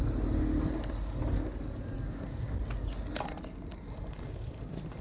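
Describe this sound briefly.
Wind rumbling on the microphone of a moving bicycle rider.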